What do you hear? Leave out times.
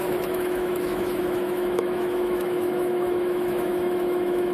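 Cabin noise of a Tu-204 airliner taxiing after landing: a steady wide rush from its jet engines with an unbroken tone running through it, heard from inside the passenger cabin.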